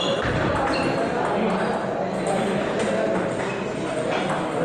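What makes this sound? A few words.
table tennis ball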